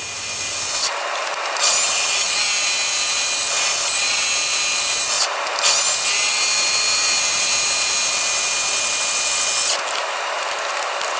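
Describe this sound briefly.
Chinese mini lathe running: a steady motor and spindle whine with high, even overtones, while the spinning aluminium handle is turned and polished with a rubbing hiss.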